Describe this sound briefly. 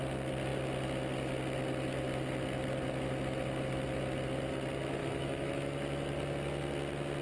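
Paramotor engine and propeller running in flight.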